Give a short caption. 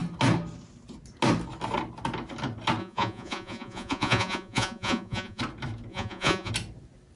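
Phillips screwdriver backing out motherboard screws in a desktop PC's metal chassis: three stretches of rapid clicking and rattling as the screws turn, with separate sharp clicks and knocks between them.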